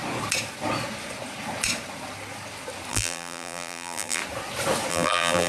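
Scissor-type pet nail clippers snipping through a dog's toenails: sharp clicks every second or so, two close together about three and a half seconds in. Near the end the dog lets out a short yelp.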